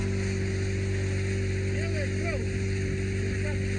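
A steady, unchanging engine drone with a constant low hum, and faint voices over it about halfway through.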